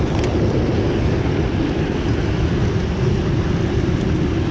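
Steady low rushing of fast-flowing river water, with a faint click about half a second in.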